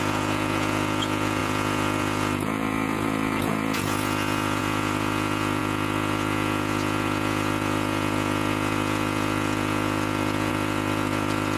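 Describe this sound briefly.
Pressure washer running steadily, a constant engine-and-pump drone with spray hiss.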